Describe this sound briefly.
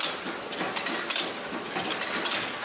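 Bolt-making machines running with a constant metallic clatter, as small steel bolts clink and rattle onto one another and into steel trays and chutes. The clicks come thick and fast throughout.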